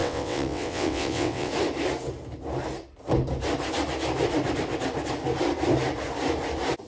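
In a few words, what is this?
scrubbing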